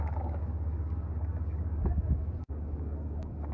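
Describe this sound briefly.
Water splashing and sloshing in a wooden bowl as a hand dips and swishes a rice paper wrapper, over a steady low rumble.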